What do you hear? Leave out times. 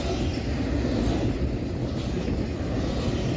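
A train running past on the rails: a steady rumble of wheels on track with a repeated clickety-clack as the wheels cross rail joints.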